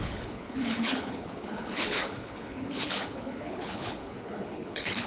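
Kitchen knife cutting through a bundle of Malabar spinach (poi) leaves onto a wooden chopping board, a cut about once a second, the last two close together near the end.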